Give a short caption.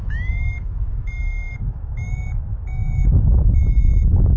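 Paragliding variometer beeping.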